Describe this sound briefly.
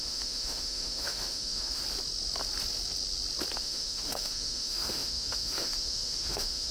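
A steady high-pitched chorus of insects trilling without a break, with a few sharp ticks, about three, scattered through it.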